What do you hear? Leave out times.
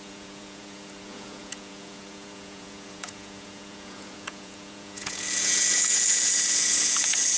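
Steady faint electrical hum.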